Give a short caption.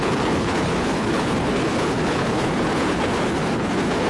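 Loud, steady wind and road noise from a vehicle cruising at highway speed, with a low engine drone that comes and goes.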